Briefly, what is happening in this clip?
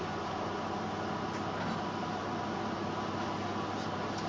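Steady hum inside a JR Shikoku 2700 series diesel railcar, from its engines and air conditioning.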